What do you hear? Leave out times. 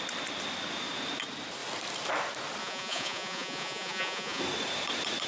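Sharp clinks of a metal spoon and ladle on a ceramic soup bowl.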